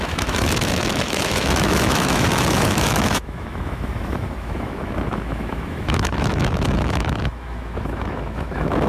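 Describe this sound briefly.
Wind buffeting the microphone of a red powerboat running at speed across open water, over the steady drone of its engine and the rush of water along the hull.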